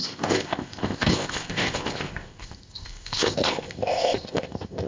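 Keys jangling and clinking, mixed with rustling and a few sharp knocks as a heavy bag is picked up and carried.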